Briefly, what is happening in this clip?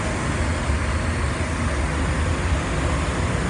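Gravity-feed paint spray gun hissing steadily as compressed air atomizes paint onto a car's hood, over a steady low rumble.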